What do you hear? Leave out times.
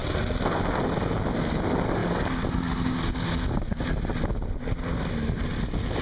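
Petrol walk-behind rotary lawnmower engine running steadily at close range.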